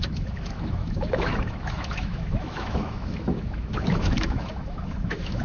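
Wind rumbling on the microphone over water sloshing and slapping against a small boat's hull in a choppy sea, with irregular splashy surges.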